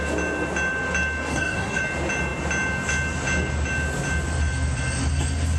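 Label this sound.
passenger train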